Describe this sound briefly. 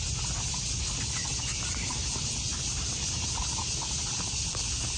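Steady high-pitched buzzing chorus of cicadas in roadside trees over a low road rumble, with faint scattered ticks.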